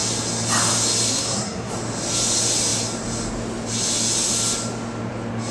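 Tokyu 5050-series 4000-subseries electric train at a stand just after an all-electric-brake stop, letting out short bursts of compressed-air hiss about every second and a half, four times, over a steady low electrical hum.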